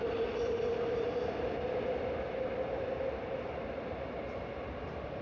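Seoul Subway Line 3 train pulling out of the station and receding into the tunnel. A steady rumble carries a motor whine that rises slightly in pitch, and both slowly fade as the train draws away.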